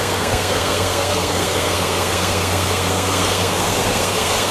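Suzuki Bandit's inline-four motorcycle engine running steadily at motorway cruising speed, a constant low hum, under a steady rush of wind and wet-road noise on a helmet-mounted microphone.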